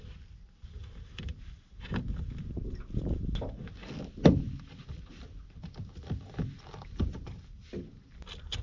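Handling noise as a live mud crab is held down on a carpeted boat deck and its claws are bound: irregular knocks and scuffs over a low rumble, with one sharper, louder knock about halfway through.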